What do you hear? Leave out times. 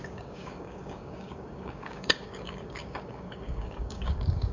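A person chewing and eating chicken biryani by hand: soft wet chewing with small crunches and smacks, many short clicks scattered throughout and a few louder knocks.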